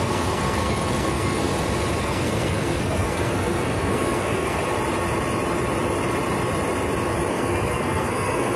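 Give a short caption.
Helicopter in level flight heard from inside the cabin: the loud, steady drone of the turbine engine and rotors, with a steady high whine running through it.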